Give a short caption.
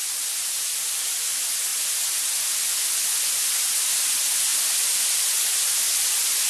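Violet (purple) noise: an even, steady hiss weighted heavily toward the highest pitches, with almost no low end.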